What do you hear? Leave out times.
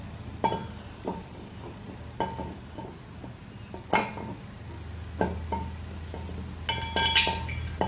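Metal clinking and knocking as an aluminum adapter plate is handled and fitted against an electric motor's faceplate: about a dozen sharp, irregular clinks, some ringing briefly.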